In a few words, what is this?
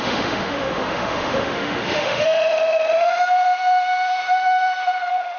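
steam whistle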